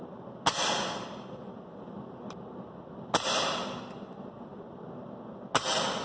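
Three shots from an air rifle firing .177 pellets, spaced about two and a half seconds apart. Each is a sharp crack with a short ringing tail.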